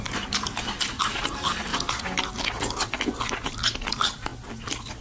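Close-miked eating: crunchy bites and chewing, with many sharp crackling crunches several times a second.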